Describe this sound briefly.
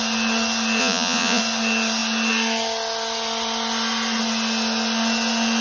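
Electric random orbital sander with 60-grit paper running steadily with a constant hum, sanding the cut edge of a rubber pool table cushion to smooth out knife marks.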